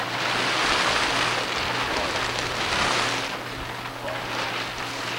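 Large plastic tarp rustling and crinkling as it is handled and pulled up, in two stretches: a long one starting just after the start and a shorter one near the end.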